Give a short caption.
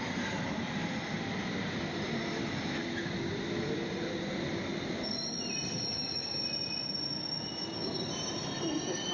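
London Underground S7 Stock sub-surface train running into the platform and braking to a stop, over a steady rumble.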